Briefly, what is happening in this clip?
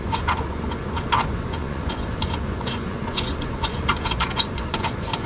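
Metal clinks, taps and scrapes from hands working at the compressor's base mounts in a window air conditioner, during a change of the compressor's rubber mounts. A steady low hum runs underneath.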